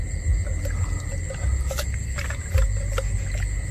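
Water sloshing around someone wading, with small clicks and taps from handling fishing line, hook and a bait jar. A steady high-pitched whine runs underneath.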